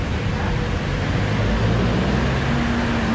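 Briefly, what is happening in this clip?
Steady city street traffic: engines of passing cars, vans and jeepneys, with a low engine drone under a constant road noise.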